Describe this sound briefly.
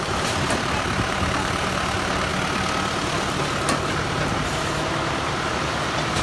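FABO MiniMix-30 mobile concrete batching plant running: a steady machine hum with a thin high whine on top, and a few sharp clanks.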